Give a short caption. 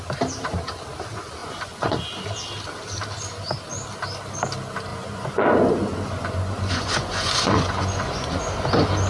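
Clicks and knocks of hands handling parts inside a washing machine's spin-dryer motor compartment.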